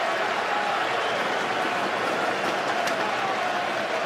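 Large stadium crowd cheering and applauding steadily after a goal.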